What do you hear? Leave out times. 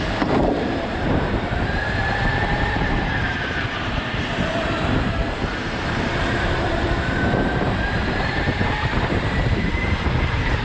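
Go-kart motor heard from onboard, its whine rising and falling in pitch as the kart speeds down the straights and slows into the corners lap after lap.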